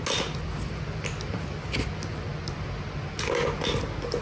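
Light clicks and taps of small objects being handled: a few single clicks spread out, then a quicker cluster about three and a half seconds in, over a faint steady hum.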